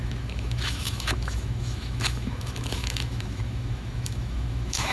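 Soft rustling and crinkling of an adhesive stencil transfer as it is handled, laid on a board and pressed down by hand: scattered faint crackles, a sharper one near the end, over a low steady hum.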